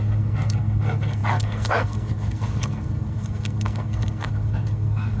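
An Akita dog panting with its tongue out after running, with one brief louder sound about one and a half seconds in. A steady low hum runs underneath.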